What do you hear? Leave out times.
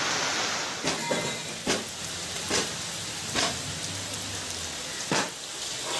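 Heavy rain falling with a steady hiss.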